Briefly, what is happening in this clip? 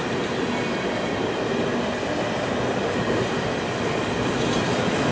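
Steel-wheeled coal hopper cars of a long freight train rolling past close by: a steady, loud rumble with wheel clatter over the rails.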